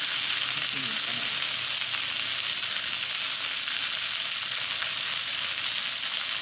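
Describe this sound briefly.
Chicken steak frying on a hot iron plate: a steady sizzle of fat and juices.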